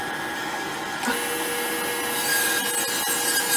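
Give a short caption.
Table saw running and ripping thin strips of wood.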